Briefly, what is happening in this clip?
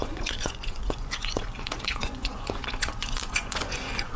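Close-miked crackling and crunching of cooked crayfish shells being cracked and peeled apart by hand, with biting and chewing, in many sharp irregular cracks.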